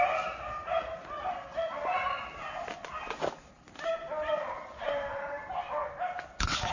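A pack of beagles baying on a rabbit's trail, with many short calls overlapping one another. A brief burst of noise comes about six and a half seconds in.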